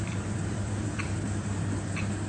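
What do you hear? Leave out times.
A steady low hum.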